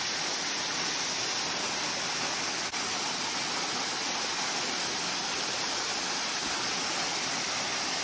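Steady rush of a waterfall pouring down a rock face into a pool.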